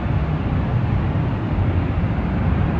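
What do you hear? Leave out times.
Airbus A380's four Rolls-Royce Trent 970 turbofans running, heard from a distance as a steady low rumble with a faint whine coming and going above it.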